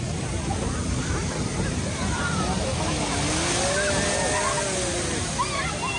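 A moving amusement-park ride car rumbles steadily, with wind buffeting the microphone. Faint distant voices call out about halfway through.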